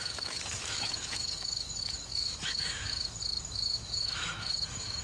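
Crickets chirping in an even, steady rhythm of about three high chirps a second, with a few brief rustles and clicks over them.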